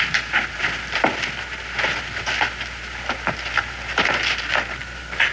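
A child's light footsteps and the rustle of clothing, heard as scattered soft taps at irregular intervals over a steady faint hum.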